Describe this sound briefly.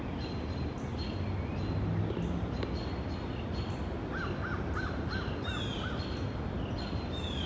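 Woodland birds singing over a steady background hiss.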